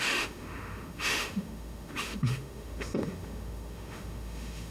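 A man's breathing and small vocal noises: two audible breaths, then two short voiced sounds, the first falling in pitch, the kind of breathy half-laughs made while grinning to himself.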